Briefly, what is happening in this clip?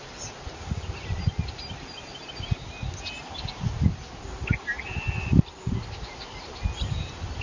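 Lakeside morning birdsong: scattered short chirps and brief trills from several birds over a faint outdoor hush. Irregular low bumps, likely wind on the microphone, come and go throughout.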